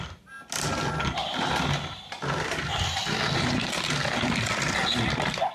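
Battery-powered plastic Thomas the Tank Engine toy running, its motor and wheels giving a continuous rattling whir as it rolls across a hard floor. The noise starts about half a second in and stops shortly before the end.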